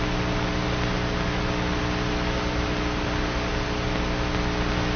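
Steady low electrical hum with hiss, the background noise of an old film soundtrack; nothing else sounds.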